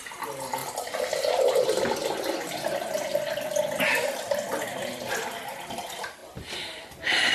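Fridge-freezer water dispenser running a stream of water into a tall drinking glass, the pitch of the pouring rising slightly as the glass fills, until it stops about five seconds in. A short loud vocal outburst near the end.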